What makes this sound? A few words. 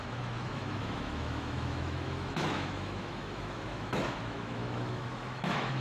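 car being smashed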